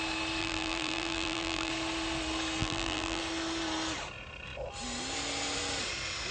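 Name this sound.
toy motor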